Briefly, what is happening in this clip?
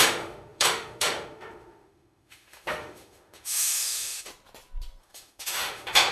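A DeWalt 20V cordless angle grinder with a 4½-inch cut-off wheel cutting through steel angle and strap. It makes two long cuts with short bursts between them.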